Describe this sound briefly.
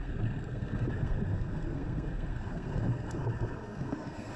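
A scuba diver's regulator breathing heard underwater: several hissing inhalations and a low bubbling, crackling rumble of exhaled air.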